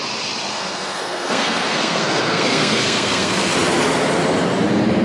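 Jet noise from a diamond of four Kawasaki T-4 jet trainers climbing with smoke on. It is a steady, dense roar that jumps louder about a second in and stays loud as the jets pass over, with a deeper rumble building near the end.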